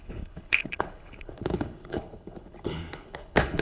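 A hard-shell guitar case being handled and laid down on a wooden floor: a series of knocks and clicks with rubbing between them, the sharpest click near the end.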